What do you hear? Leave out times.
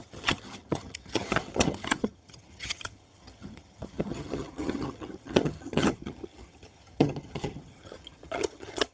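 Cardboard box and plastic packaging being handled and opened.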